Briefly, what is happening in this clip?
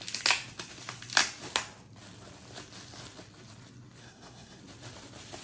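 Packaging crinkling and rustling in short, irregular bursts as an item is unwrapped by hand.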